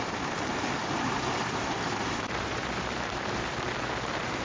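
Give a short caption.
Heavy rain pouring down as a steady, dense hiss.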